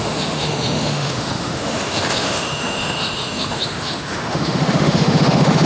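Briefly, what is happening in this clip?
Birds chirping over quiet riverside ambience.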